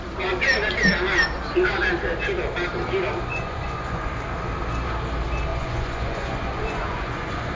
Xizhi, New Taipei City - Into the platform
Railway platforms, Train broadcasting, Sony PCM D50 + Soundman OKM II
台北市 (Taipei City), 中華民國, 29 June 2012, 19:15